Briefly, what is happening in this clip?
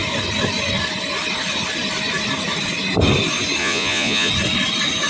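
Dental high-speed drill running steadily with a high whine as its bur grinds down the chewing surface of a molar.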